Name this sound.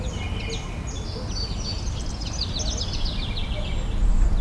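goldfinch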